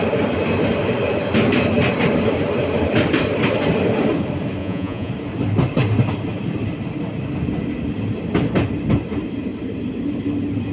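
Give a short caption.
Train running on the track, heard from inside a moving coach: a steady rumble of wheels on rail with clusters of clicks as the wheels pass over rail joints.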